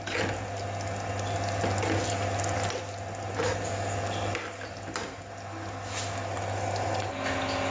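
Steel spoon stirring green peas through a simmering masala gravy in a frying pan, scraping and clinking against the pan every second or so, over a steady sizzle and low hum.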